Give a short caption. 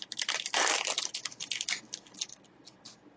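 Foil trading-card pack wrapper being torn open and crinkled in the hands.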